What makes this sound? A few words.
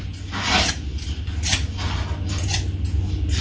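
scissors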